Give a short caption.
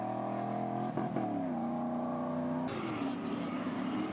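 Mercedes-Benz 5-litre V8 rally car driven hard, its engine note climbing steeply and dropping back again and again as it accelerates, shifts and lifts. A few brief tyre squeals come through in the corners.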